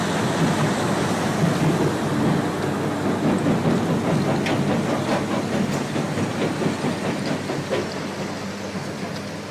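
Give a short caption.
Extec C10 mobile jaw crusher at work crushing rubble: a steady diesel engine drone under an irregular clatter and knocking of broken concrete and stone.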